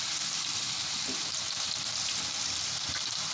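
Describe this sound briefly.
Rempeyek batter of rice flour and mung beans sizzling as it deep-fries in hot oil in an aluminium wok.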